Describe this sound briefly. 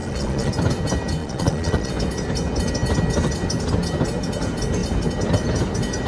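Narrow-gauge train approaching.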